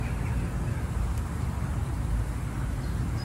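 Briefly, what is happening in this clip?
Outdoor ambience.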